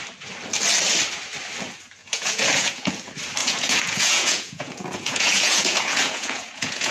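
Gift wrapping paper being torn and crinkled off a cardboard box, in several rough rips each about a second long.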